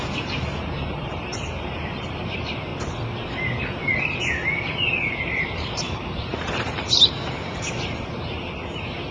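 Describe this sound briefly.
Sparrow chirping faintly outdoors.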